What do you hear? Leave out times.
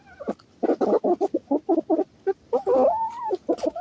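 Hens clucking and calling as they feed: runs of quick clucks.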